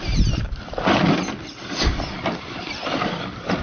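Element RC Enduro Trail Walker crawler driving down off a rock onto gravel: a small electric motor and gears whining, with tyres scraping and crunching over stones and a few low thumps.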